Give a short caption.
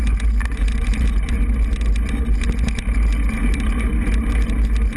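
Mountain bike riding a dirt singletrack, heard through a handlebar-mounted GoPro: a loud, steady low rumble of wind and vibration on the microphone, with constant small knocks and rattles from the trail.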